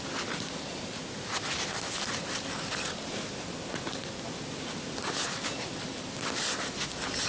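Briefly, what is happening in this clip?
Crochet hook drawing yarn through stitches close to a clip-on microphone: irregular scratchy rustles and small clicks, one after another.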